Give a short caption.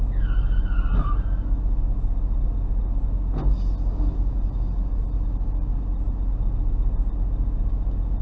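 A car's steady engine and road rumble recorded from inside the moving vehicle.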